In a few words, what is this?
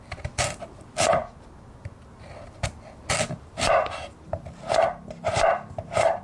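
knife chopping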